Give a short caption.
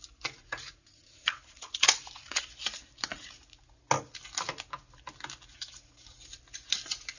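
Close-up handling of plastic gacha capsules: light clicks and taps.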